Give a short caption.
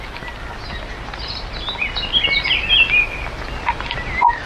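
Songbirds chirping and trilling in a rain-soaked wood, many short calls layered over a faint background hiss.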